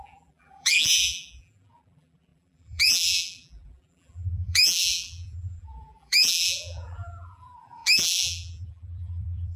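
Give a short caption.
Lovebird calling.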